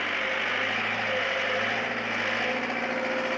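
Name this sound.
excavator engine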